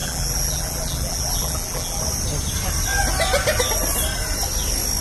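Chickens clucking, mostly about two and a half to four seconds in, over a steady high-pitched drone of insects.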